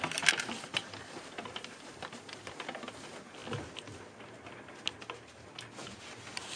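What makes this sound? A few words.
hail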